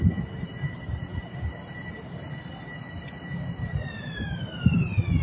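Field crickets chirping in a steady high pulse, about two chirps a second. Under them a faint, steady multi-pitched whine slides down in pitch over the last two seconds, with low rumble at the start and end.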